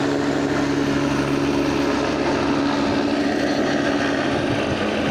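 Helicopter flying low nearby, its engine and rotor noise running steadily at an even loudness, with a constant hum in it.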